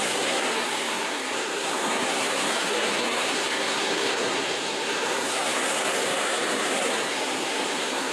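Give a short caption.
Sea waves surging and washing.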